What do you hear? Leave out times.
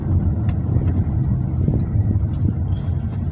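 Car driving at low speed, heard from inside the cabin: a steady low rumble of engine and tyre noise.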